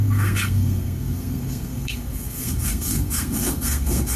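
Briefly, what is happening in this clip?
Soft pastel being worked on paper.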